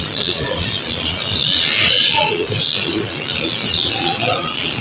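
Birds chirping again and again, over a steady low background rumble.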